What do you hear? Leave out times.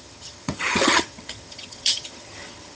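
Boxes and packaging being handled.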